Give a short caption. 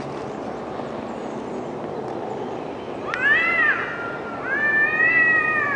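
Cat yowling, the drawn-out wailing of a cat-fight standoff.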